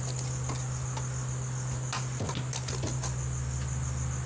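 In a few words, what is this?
ambient whine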